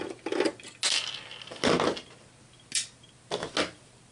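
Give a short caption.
Irregular metallic clicks, taps and knocks of a screwdriver and loose parts being handled against a Pioneer DJM-400 DJ mixer's metal case as its screws are taken out and the top plate is lifted.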